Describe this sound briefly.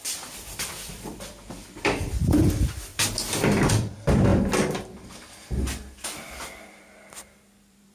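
A metal barrel bolt on a wooden door being worked by hand, the door knocking and rattling against its frame.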